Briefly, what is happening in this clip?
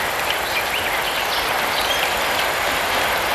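Small birds chirping in many short high calls, over a faint, steady rumble of a distant electric locomotive and freight train that slowly grows louder as it approaches.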